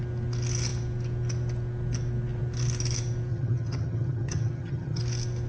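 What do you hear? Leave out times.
Poker chips clicking in short, soft runs as a player handles them at the table, over a low steady hum.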